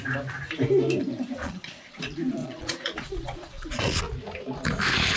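Handling noises from a wire bird cage and a wire-mesh aviary door: scattered clicks and knocks, with a short rustle about four and a half seconds in.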